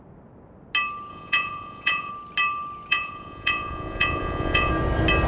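Railroad crossing warning bell ringing in even strokes, about two a second, starting about half a second in after a short pause. From about three and a half seconds in, the low rumble of an approaching train builds beneath it.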